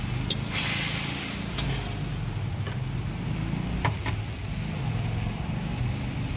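Steady low roar of a gas wok burner under a wok of simmering gravy. A brief hiss comes about half a second in, and a few sharp clicks, two of them close together about four seconds in.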